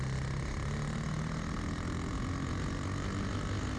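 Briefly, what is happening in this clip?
Cage kart's Briggs & Stratton Animal single-cylinder four-stroke engine running at speed, heard from onboard, its pitch rising and falling slightly with the throttle around the oval.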